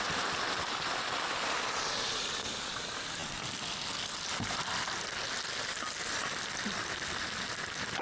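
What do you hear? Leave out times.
Snakehead fish frying in a wok.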